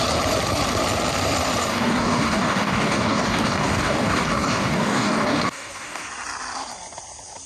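Plastic wheels of a toy dump truck rolling over a rough concrete wall top as it is pushed by hand, a steady grinding rumble. It grows louder about two seconds in and stops abruptly a little past halfway, when the truck comes to rest, leaving only faint outdoor background.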